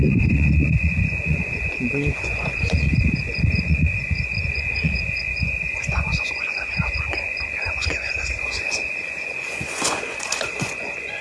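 Insects trilling in one steady, high, unbroken drone. Low rustling and thumps sound in the first half and die away, with a few faint clicks near the end.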